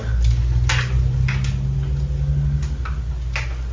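A few light clicks and taps from grocery items being handled, over a steady low hum.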